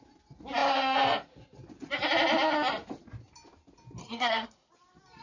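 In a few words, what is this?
sheep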